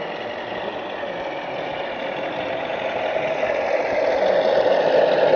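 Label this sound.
model locomotive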